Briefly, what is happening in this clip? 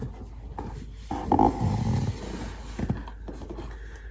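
Cardboard shipping boxes being lifted and shifted into a stack, with rustling and a few knocks.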